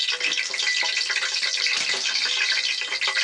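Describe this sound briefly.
Hot cooking oil in a frying pan crackling and spattering loudly, the sign that the oil is hot enough to fry fish.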